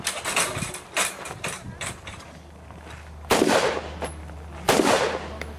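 Two single shots from an AR-style semi-automatic rifle, about a second and a half apart, each followed by a ringing echo. Before them come softer, sharper knocks and scuffs as the shooter moves into position.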